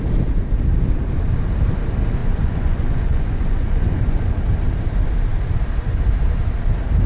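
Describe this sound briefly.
Car driving along: a steady low rumble of road and wind noise, with wind buffeting the microphone.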